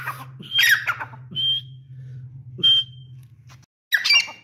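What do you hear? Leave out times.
Grey francolin calling.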